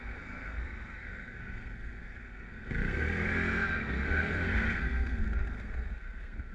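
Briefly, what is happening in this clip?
Yamaha Grizzly ATV engine running under way.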